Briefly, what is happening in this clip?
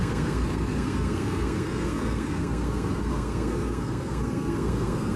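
Steady, loud jet engine noise from a taxiing Boeing 747-400 freighter.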